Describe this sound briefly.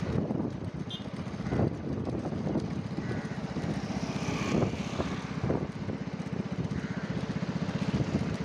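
Motorcycle engines running steadily at road speed.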